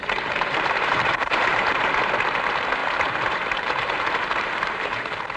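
Audience applauding, starting abruptly and dying down near the end.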